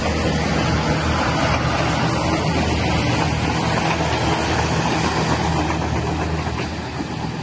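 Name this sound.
diesel train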